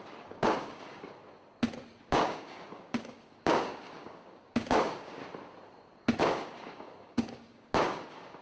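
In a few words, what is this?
fireworks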